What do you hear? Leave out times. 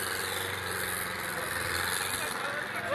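Small car engine running steadily, with a group of voices shouting and chattering around it.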